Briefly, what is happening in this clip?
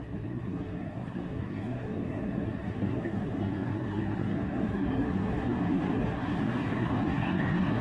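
PKP Intercity EP07 electric locomotive and its passenger coaches rolling along the rails.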